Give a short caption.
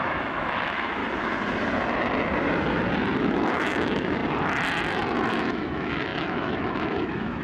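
Dassault Mirage 2000 fighter's single SNECMA M53 afterburning turbofan, loud and continuous as the jet flies its display passes. Its whooshing sound sweeps down and back up in pitch several times as the aircraft moves past.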